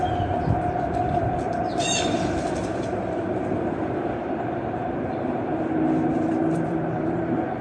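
A steady low outdoor rumble, like distant traffic or rail noise, with a short high house sparrow chirp about two seconds in and a low droning hum joining near the end.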